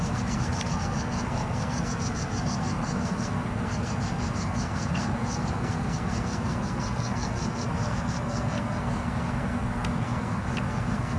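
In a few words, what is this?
cricket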